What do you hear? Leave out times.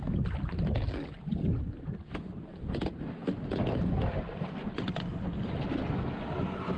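Wind buffeting the microphone over water sloshing around a small boat in shallow water.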